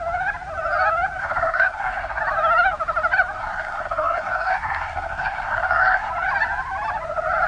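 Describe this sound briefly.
Dense chorus of mountain brown frogs (Rana ornativentris) calling, short croaking calls overlapping one another without a break.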